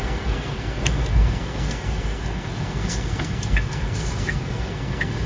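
Low, steady road and tyre rumble inside the cabin of a Tesla Model 3 electric car driving at city speed, with a few faint clicks and ticks.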